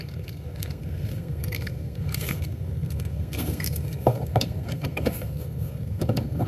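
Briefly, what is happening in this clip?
Diecast toy cars clinking and rattling against one another as they are handled in a cardboard box, with scattered sharp clicks and scrapes over a steady low hum.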